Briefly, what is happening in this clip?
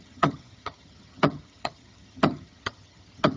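A small hammer driving a nail.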